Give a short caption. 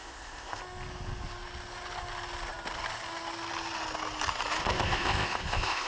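A steady motor drone holding one pitch, under low rumbling wind buffeting on the microphone.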